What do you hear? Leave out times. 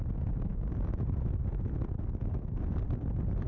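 Wind rushing hard over a GoPro's microphone on a motorcycle riding at highway speed, with the motorcycle's engine and road noise under it.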